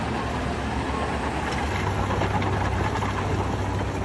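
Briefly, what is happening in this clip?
Diesel engines of heavy earthmoving machinery running under load.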